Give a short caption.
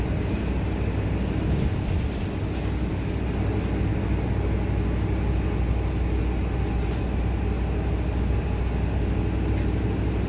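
Scania K230UB single-deck bus's rear-mounted five-cylinder diesel engine and drivetrain running steadily at road speed, heard from inside the passenger cabin along with tyre and road noise.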